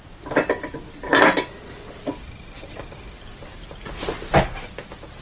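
Metal clinks and knocks from handling the soldering iron and the metal helping-hands tool: a cluster of short clinks in the first two seconds, the loudest about one and a half seconds in, and one sharper knock later on.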